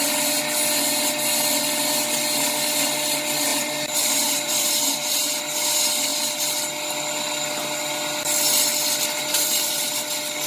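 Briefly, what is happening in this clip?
Electric wood lathe running with a steady motor hum while a hand-held turning chisel cuts a spinning wooden spindle, a continuous hiss of shaving wood that grows and eases as the tool is moved along the piece.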